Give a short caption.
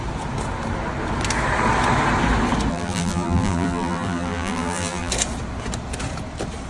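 Spatula scraping and tapping on stone paving as a thick stone-cleaner paste is spread, a scatter of small clicks over a low background rumble.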